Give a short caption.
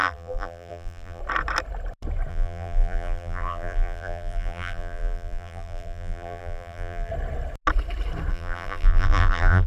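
Muffled underwater sound picked up by a camera held below the surface while snorkelling: a low rumble of moving water with scattered clicks and crackles.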